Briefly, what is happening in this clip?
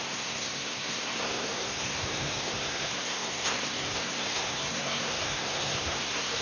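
Steady rush of a waterfall, an even hiss of falling water with a few faint ticks.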